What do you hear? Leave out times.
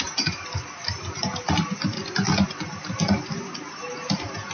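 Typing on a computer keyboard: a run of irregular key clicks with short pauses between bursts.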